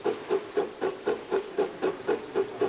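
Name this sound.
model locomotive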